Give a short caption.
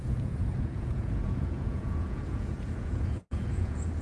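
Car cabin noise while driving: a steady low rumble from the road and engine.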